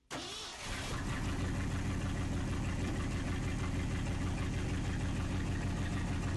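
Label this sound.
car engine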